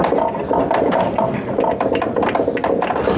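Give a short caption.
Pool balls clicking and clacking against one another many times in quick, uneven succession, over a low murmur of voices in the hall.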